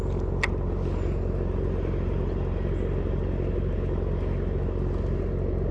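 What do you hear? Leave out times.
A steady, low engine drone that holds an even pitch throughout.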